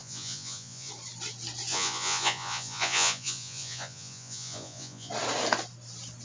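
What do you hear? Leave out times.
Hands handling objects at a table: faint rustling and light taps.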